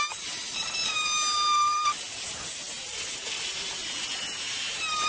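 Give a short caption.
Cordless drill-driver backing screws out of a plastic ride-on car body in short, separate bursts.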